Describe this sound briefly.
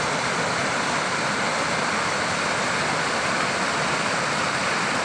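Water rushing out of a concrete culvert into a canal, churning and foaming at the outfall: a steady, even roar of falling water.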